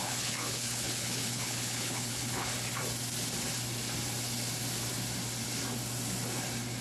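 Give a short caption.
Pineapple chunks sizzling in a hot honeycomb-pattern stainless frying pan as their juice cooks off. A wooden spatula stirs and pushes them, making scattered light scrapes and clicks against the pan. A steady low hum runs underneath.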